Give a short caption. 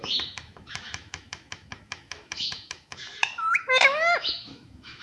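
Indian ringneck parakeet chattering and squawking.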